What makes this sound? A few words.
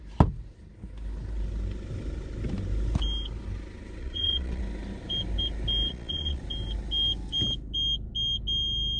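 parking sensor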